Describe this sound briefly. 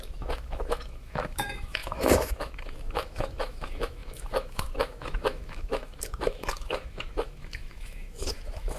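Close-miked eating of sauce-coated fried food skewers: continuous biting, chewing and wet mouth sounds, with a few louder bites standing out.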